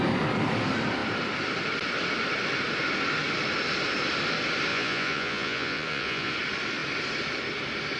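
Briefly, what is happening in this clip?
Airbus A320 jet engines running at taxi idle.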